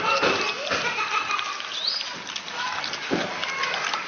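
Dogs eating cooked rice from a metal tray: a few short wet smacks and chews, with faint pitched calls in the background.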